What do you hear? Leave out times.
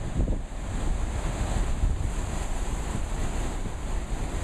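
Whitewater rushing and churning below a dam spillway, a steady loud wash of water noise. A low rumble of wind buffets the microphone.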